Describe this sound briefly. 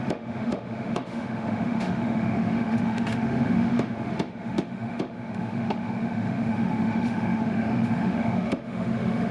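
Cleaver chopping grilled jerk chicken on a plastic cutting board.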